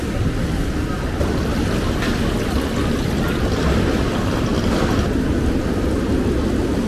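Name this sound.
running water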